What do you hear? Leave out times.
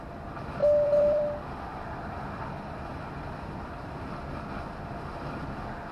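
Steady engine and road noise inside a lorry's cab cruising at motorway speed.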